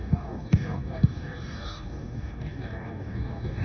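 A punter's foot striking a football: one sharp impact about three quarters of a second in. Two fainter knocks come just before and after it.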